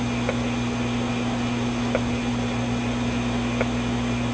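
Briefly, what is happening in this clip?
Steady low electrical hum and hiss from a running Admiral 24A12 vintage tube television set.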